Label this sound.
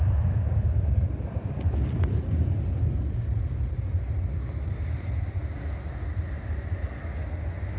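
jet engine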